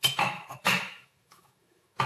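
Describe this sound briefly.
Steel spoons and ceramic lids clinking and knocking against ceramic oil jars as they are handled: about half a dozen sharp clinks spread through.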